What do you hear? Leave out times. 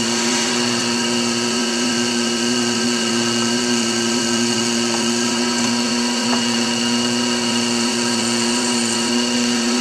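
Electric potter's wheel running at a steady speed, a constant even hum, with faint scraping as a trimming tool cuts the leather-hard clay of the upturned bowl.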